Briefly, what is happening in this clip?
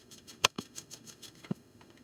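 Hand tools and bolts clicking and clinking against metal while the timing-belt idler pulleys are being unbolted.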